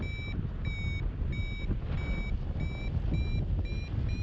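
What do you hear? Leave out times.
Paragliding variometer sounding its climb tone.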